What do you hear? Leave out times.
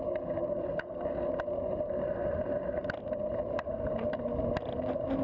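Mountain bike rolling on asphalt during a long wheelie, heard from a camera by the crank.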